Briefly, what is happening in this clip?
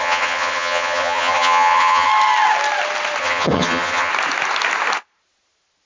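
Audience applauding, with a few cheering voices rising over the clapping.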